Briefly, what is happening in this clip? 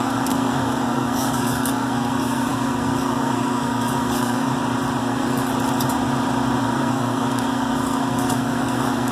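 Steady electric blower hum: a low drone with a fainter higher tone over an even airy hiss, with a few faint clicks.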